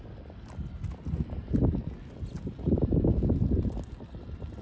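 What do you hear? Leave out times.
Traxxas TRX-4 scale RC crawler working over rocks and gravel: irregular crunching and clattering from the tyres and chassis.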